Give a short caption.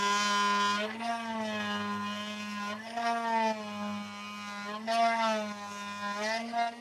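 Oscillating multi-tool running and cutting into wood.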